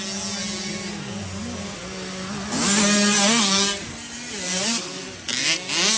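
Several 50cc mini motocross bikes racing, their small engines revving up and down in a high buzz. The sound is loudest about two and a half seconds in, as one bike rides close past.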